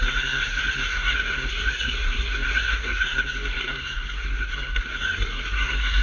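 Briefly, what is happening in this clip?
Rushing airflow over a hang glider's wing-mounted camera in flight: steady, heavy wind rumble on the microphone with a continuous high whistle running through it.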